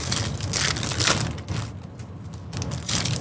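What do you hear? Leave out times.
Foil trading-card pack wrappers being torn open and crinkled by hand, one pack after another.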